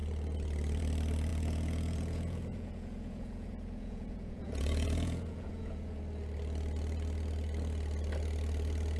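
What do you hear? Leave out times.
International Harvester TD-6 crawler dozer's engine running under load while pushing snow with its blade.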